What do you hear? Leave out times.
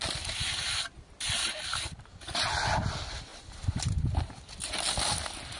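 Hand trowel scraping and smoothing wet plaster along a roof edge, in a series of irregular strokes with short pauses between them.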